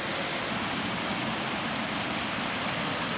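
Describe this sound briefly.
Flood-swollen creek rushing and churning over rocks in a muddy torrent, a loud steady wash of water.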